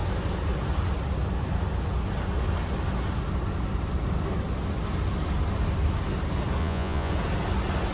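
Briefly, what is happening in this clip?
Steady rush of wind and sea aboard a ferry under way on the open sea, over a low drone.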